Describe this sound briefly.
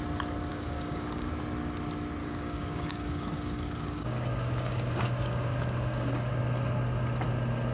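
Outboard motors of passenger speedboats running at speed, a steady engine drone.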